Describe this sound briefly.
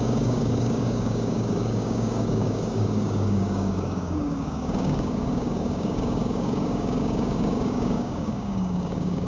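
Small engine of a homemade single-ski snow scooter running steadily under way.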